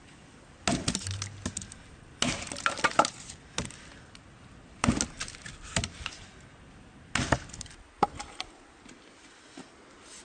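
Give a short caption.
An axe chopping firewood on a wooden chopping block.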